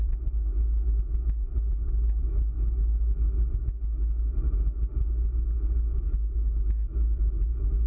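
Wind rumbling on the microphone of a handlebar camera on a moving bicycle, steady and loud, with scattered small knocks and rattles from the cracked road surface.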